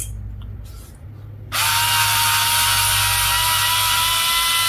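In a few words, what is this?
electric screwdriver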